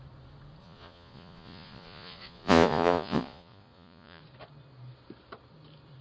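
A cardboard delivery box containing a hard drive dropped hard onto the doorstep close to the doorbell camera's microphone: a loud, short crash of several quick knocks about two and a half seconds in, handled with no care.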